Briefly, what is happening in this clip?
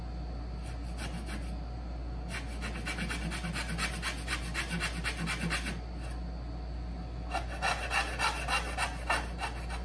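A hand tool working wood during dovetail cutting.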